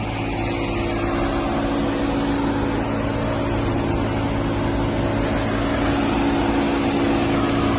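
Steady mechanical hum with a few low held tones, growing slightly louder toward the end.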